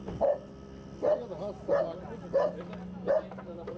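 A dog barking repeatedly: about six evenly spaced barks, roughly one every two-thirds of a second, over a steady low hum.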